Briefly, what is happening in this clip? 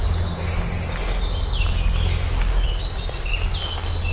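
Several wild birds singing, many short high notes that fall in pitch, overlapping throughout. Under them runs a low steady rumble.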